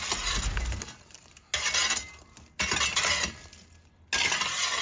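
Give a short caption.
Iron fire shovel scraping and clattering over the brick hearth of a wood-fired oven, raking the burning coals and embers aside in a long series of short strokes with brief pauses between them.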